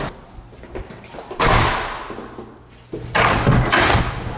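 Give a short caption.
Apartment front door being opened and closed.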